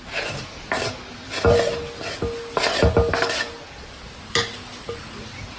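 Wooden cutting board scraped and knocked against the rim of a glass mixing bowl as shredded cooked chicken is pushed off it. There are a handful of sharp knocks with scraping between them, and several knocks are followed by a short ring.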